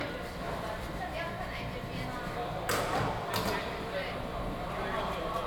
新北市政府, New Taipei City, Taiwan - Construction carpentry
Exhibition site construction